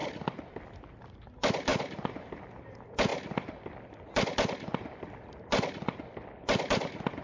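Beretta 92FS Compact 9mm pistol firing a paced string of shots, single shots and quick doubles, each crack followed by a short ringing echo. The rhythm is deliberate, a one-then-two-then-one firing cadence.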